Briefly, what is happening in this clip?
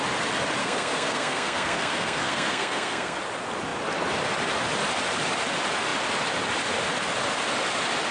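Small ocean waves breaking and washing up on a sandy beach: a continuous rush of surf.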